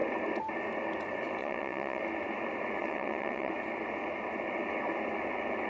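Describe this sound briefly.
Steady single-sideband receiver hiss and static from a Yaesu FT-950 HF transceiver's speaker, with no station coming through, as the set is tuned across the 10-metre band.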